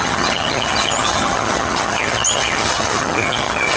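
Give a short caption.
Wild birds chirping.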